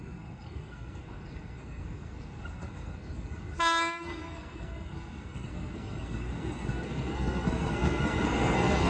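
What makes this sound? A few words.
train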